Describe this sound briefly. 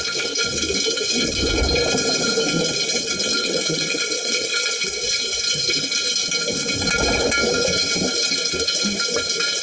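Scuba diver breathing out through the regulator.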